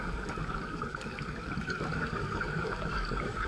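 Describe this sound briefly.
Scuba diver breathing through a regulator underwater, heard through a camera housing.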